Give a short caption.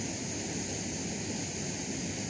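Steady wind noise on the microphone mixed with small waves lapping at the shallow lake edge, with a constant high hiss over it; no separate events stand out.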